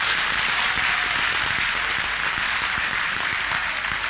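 A large audience applauding: dense, steady clapping that cuts off abruptly at the end.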